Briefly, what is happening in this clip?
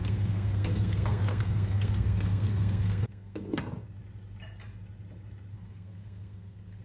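Chicken pieces in thick masala sizzling and frying in a pot as a wooden spatula stirs and scrapes through them.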